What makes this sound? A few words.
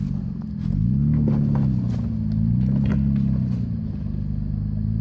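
truck engine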